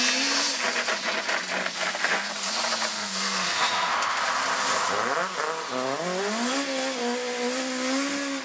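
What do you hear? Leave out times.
Two rally cars, one after the other, sliding through on a gravel stage. Each engine revs up and drops back several times as it comes through, with the hiss of gravel spraying from the tyres.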